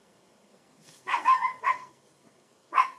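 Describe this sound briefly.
An animal barking.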